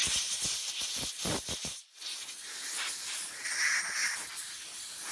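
Compressed-air blow gun hissing as it blasts out a brake caliper's guide-pin bore, blowing out brake cleaner and dirt. The air stops briefly about one and a half seconds in, then runs again and cuts off near the end.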